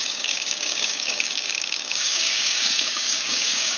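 Kitchen sink faucet running, its water stream splashing over a freshly de-rusted steel train-car part held under it for rinsing. About two seconds in, the rush of water gets louder.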